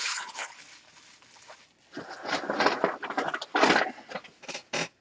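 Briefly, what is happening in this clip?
Plastic shrink wrap being crumpled and handled, crinkling in irregular bursts with short pauses between them.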